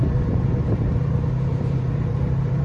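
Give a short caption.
Vehicle engines running steadily at low revs, a constant low hum, as the vehicles crawl slowly over soft sand during a tow.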